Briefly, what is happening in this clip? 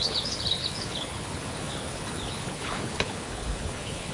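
Scales being scraped off a freshwater drum with a bone scraper: a loose run of short scratchy strokes and clicks, with a few soft low thuds.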